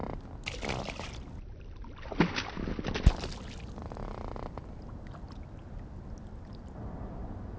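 A largemouth bass thrown back into the lake, hitting the water with a splash beside the inflatable kayak about three seconds in, after a few short handling rustles and knocks.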